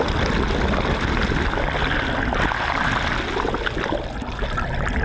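Water rushing and gurgling around a submerged microphone beside a moving boat's hull, over a steady low rumble.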